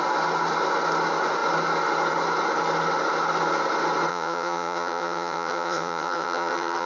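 Milling machine running steadily with a chamfering tool in the spindle, a constant motor and spindle hum; the tool is only being positioned in a dummy run, so there is no cutting noise.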